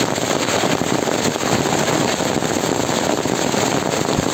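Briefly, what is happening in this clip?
Heavy hail falling: a steady, dense clatter of countless small hailstones striking the ground.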